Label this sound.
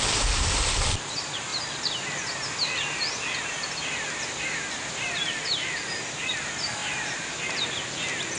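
machine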